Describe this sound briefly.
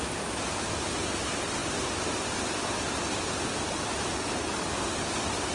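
Steady rushing of churned water in a moving boat's wake, with the boat's motor running underway.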